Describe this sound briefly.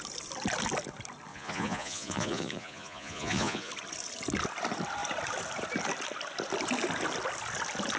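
Oars of an inflatable rowing boat dipping and pulling through river water.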